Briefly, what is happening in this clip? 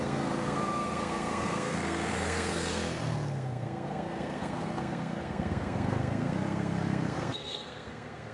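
Road traffic: motorcycles and cars passing one after another, each swelling and fading away, with engines running.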